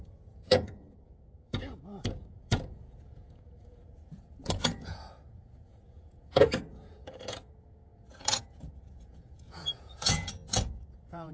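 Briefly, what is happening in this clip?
Irregular sharp clicks and knocks, several in quick pairs, as a handheld phone is swung about and a jacket sleeve brushes across its microphone.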